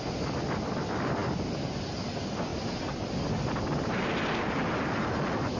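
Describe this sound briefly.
Wind buffeting the microphone on an aircraft carrier's open flight deck, over a steady rumble of deck noise.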